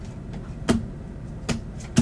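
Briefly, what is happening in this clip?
Bowman Chrome baseball cards being flipped through one at a time, each card giving a sharp click.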